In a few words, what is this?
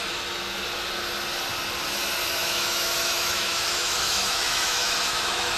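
blower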